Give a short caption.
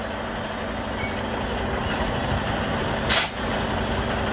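Semi-truck tractor's diesel engine running as it pulls out from under a dropped trailer.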